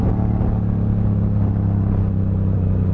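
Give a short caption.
Yamaha R7's 689 cc parallel-twin engine running through a TOCE full-system exhaust while riding.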